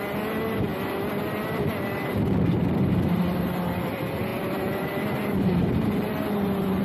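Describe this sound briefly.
KZ shifter kart's 125 cc two-stroke engine at racing speed, its revs climbing and dropping again and again as it accelerates through the gears and slows for corners.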